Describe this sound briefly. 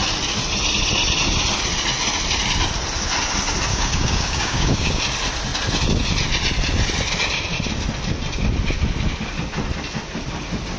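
Stone-crushing plant running: crusher, vibrating screens and conveyor belts making a steady mechanical rumble with a dense, continuous rattle of stone.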